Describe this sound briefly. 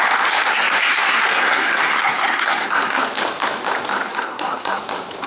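Audience applauding.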